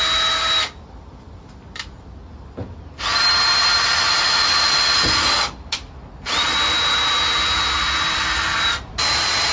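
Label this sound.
cordless drill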